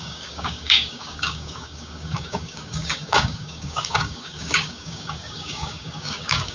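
Close-miked chewing and eating of a salad, with a fork picking at food in the bowl: about eight sharp, irregular crisp clicks and crunches, the loudest about three seconds in.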